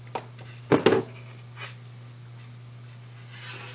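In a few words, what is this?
hand tools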